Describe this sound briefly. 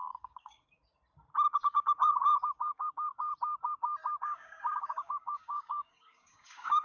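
Zebra dove (perkutut) cooing.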